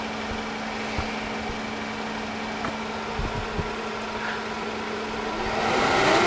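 Seaflo 12-volt high-flow blower fan running with a steady hum at a low speed setting, then spinning up near the end with a rising whine and a growing rush of air as its speed controller is turned up to full blast.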